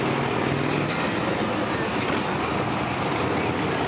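Touring motorcycle engine running at low speed as the bike rides slowly through a cone course, over a steady rush of outdoor background noise.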